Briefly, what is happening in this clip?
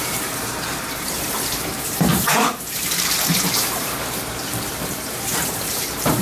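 Water spraying steadily from a hand-held hose sprayer onto a wet dog's coat in a grooming tub, with a few sharp knocks.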